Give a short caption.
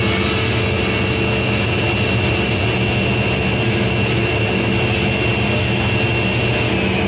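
SawStop cabinet table saw running loud and steady while ripping a long board lengthwise.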